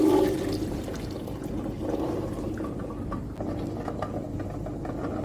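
Water rushing: a sudden loud gush that eases within about a second into a steady flow.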